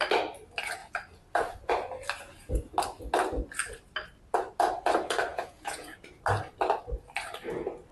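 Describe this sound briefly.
Spoon beating gram-flour batter in a bowl.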